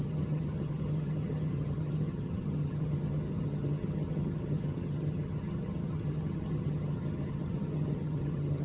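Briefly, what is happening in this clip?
Boeing 777-200ER turbofan engines at takeoff thrust, heard inside the cabin over the wing: a loud, steady drone with a strong low hum as the airliner lifts off and climbs out.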